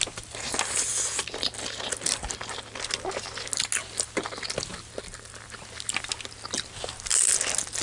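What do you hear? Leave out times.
Close-miked crunching and chewing as crispy fried lumpia (Filipino spring rolls) are bitten into and eaten, with soft mouth sounds between bites.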